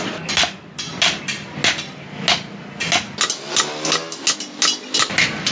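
Hammer blows on a knife blade held on a blacksmith's anvil during hand forging: sharp metallic strikes, about two a second, uneven in spacing and loudness, each ringing briefly.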